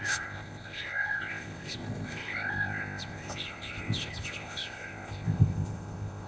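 Birds calling: three clear arched notes, each rising then falling, about a second apart, then fainter notes and a quick flurry of high chirps around the middle, over a steady low rumble.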